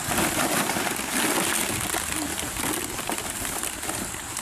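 Many hollow plastic ball-pit balls clattering and rattling against each other as children burrow and dig through a kiddie pool full of them.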